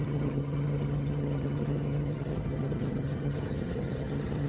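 Motorcycle engine running steadily at an even speed, without revving.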